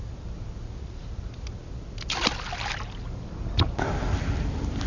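Water lapping against a small fishing boat under a steady low rumble, with a brief rushing swish a little past two seconds in and a sharp click near four seconds.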